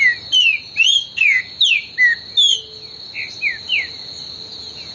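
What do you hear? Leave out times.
Green-winged saltator (trinca-ferro) singing in runs of short, loud whistled notes.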